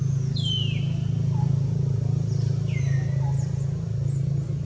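Infant long-tailed macaque crying: two high squeals that fall in pitch, about two seconds apart, with faint short chirps around them. A steady low hum runs underneath.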